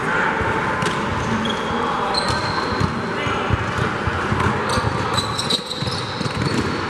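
Basketball game on a gym court: the ball bouncing and players' running footsteps as many short low thumps, with short high sneaker squeaks and a steady murmur of voices from the crowd.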